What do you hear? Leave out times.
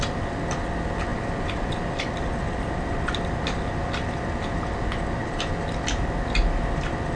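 Irregular small clicks and ticks from eating with chopsticks and chewing fried chicken, over a steady background hum.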